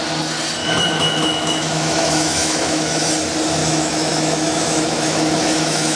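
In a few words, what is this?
machinery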